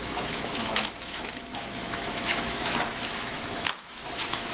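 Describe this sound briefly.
Plastic wrapping and bubble wrap crinkling and rustling as they are pulled and worked loose by hand, with many small sharp crackles.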